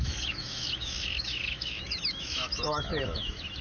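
Caged male towa-towa (chestnut-bellied seed finch) singing a fast, twittering warble of quick rising and falling notes that runs on without a break.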